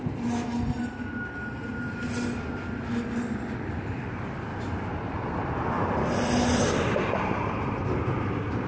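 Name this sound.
freight train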